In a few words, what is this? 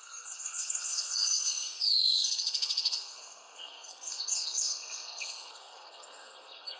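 birds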